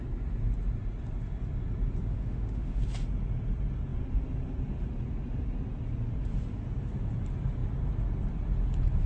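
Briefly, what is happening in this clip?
Car cabin noise.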